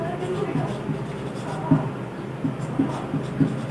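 Marker pen writing on a whiteboard: faint, short strokes, several in quick succession in the second half.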